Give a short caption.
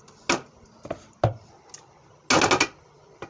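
A wooden spoon knocking and scraping against an aluminium cooking pot: a series of separate sharp knocks.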